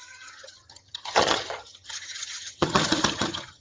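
Lumps of calcium carbide rattling and clattering out of a plastic jar onto a table, in two bursts, the second louder. Near the start, a faint plastic squeak as the jar's cap is twisted off.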